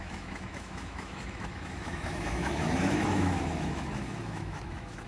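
Off-road SUV engine running, revving up and easing back down about halfway through.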